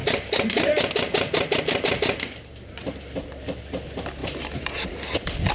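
Airsoft rifle firing a rapid string of shots, about nine a second, stopping a little over two seconds in. Scattered faint clicks follow.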